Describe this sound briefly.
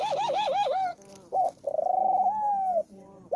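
Collared dove cooing repeatedly.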